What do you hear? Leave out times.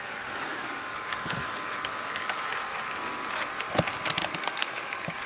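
Kato C44-9W model diesel locomotive running on DC with a steady high motor-and-gear whine and no sound decoder.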